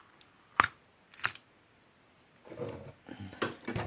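Clear plastic protective film on a diamond painting canvas being handled: two sharp clicks about a second apart, then crinkling near the end.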